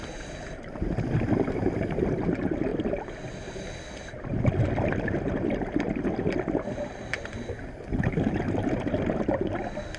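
Underwater bubbling and gurgling water that swells in surges about every three and a half seconds, with a faint high hiss in the short lulls between them.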